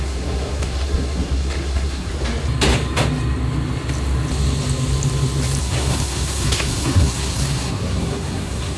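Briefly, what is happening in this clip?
Restaurant kitchen at work: a steady low hum with scattered knocks and clatter of utensils and cookware.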